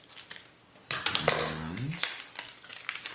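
Plastic packaging of Traxxas connectors being crinkled and torn open by hand: a few small rustles at first, then a louder stretch of crinkling from about a second in.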